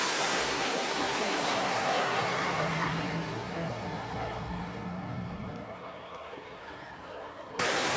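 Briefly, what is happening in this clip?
Supercharged nitro-burning funny car V8 engines running loud in a series of cut-together clips.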